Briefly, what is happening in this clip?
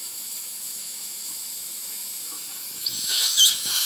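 Surgical suction running with a steady hiss.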